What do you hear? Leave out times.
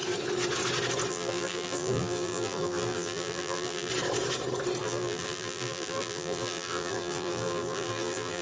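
Soapy sponge scrubbing the metal parts of a caviar serving dish, a repeated scratchy rubbing over a steady hum.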